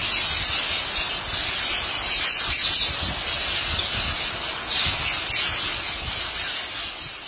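A large flock of rose-ringed parakeets calling all at once, a dense high-pitched chorus, loudest about two and a half seconds in and easing a little toward the end.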